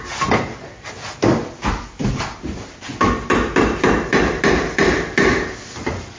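Hammer tapping in a steady series of sharp knocks, about three a second, fading near the end, during masonry work on the fireplace base.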